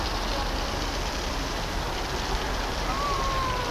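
Steady outdoor background noise with a low rumble, and a faint tone that slowly falls in pitch near the end.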